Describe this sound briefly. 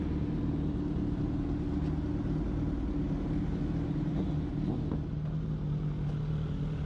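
Sport bike engines running at idle and low speed: the rider's own motorcycle rolling slowly with other motorcycles idling alongside, a steady engine note with no revving.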